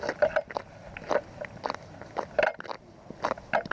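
Boot footsteps crunching and scraping on lake ice at a steady walking pace, one or two steps a second.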